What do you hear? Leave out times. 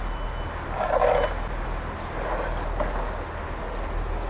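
Class 158 diesel multiple unit idling steadily at a station stop, a low engine hum underneath everything.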